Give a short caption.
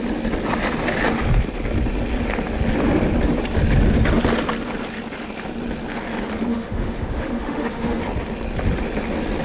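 Mountain bike riding fast down a dirt singletrack: a steady rush of tyre and riding noise that swells and fades with speed, with occasional knocks and rattles as the bike goes over bumps.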